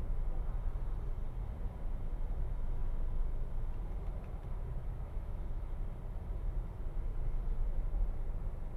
Ascolto il tuo cuore, città, I listen to your heart, city. Several chapters **SCROLL DOWN FOR ALL RECORDINGS** - Round Noon bells on Sunday from terrace in the time of COVID19, Soundscape
"Round Noon bells on Sunday from terrace in the time of COVID19" Soundscape
Chapter XXXIV of Ascolto il tuo cuore, città, I listen to your heart, city.
Sunday April 5th 2020. Fixed position on an internal terrace at San Salvario district Turin, twenty six days after emergency disposition due to the epidemic of COVID19.
Start at 11:52 a.m. end at 00:22 p.m. duration of recording 29’23”.